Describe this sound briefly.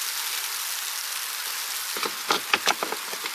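A steady hiss throughout.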